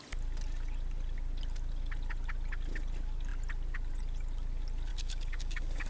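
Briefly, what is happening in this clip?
Red squirrel gnawing open a hazelnut.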